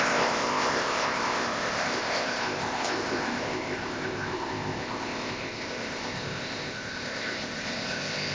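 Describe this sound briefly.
Cub Cadet 1250 garden tractor's engine running steadily as the tractor drives across a lawn.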